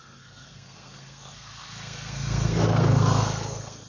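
A motor vehicle passing by: its engine hum and road noise build up, peak about three seconds in, then fade away.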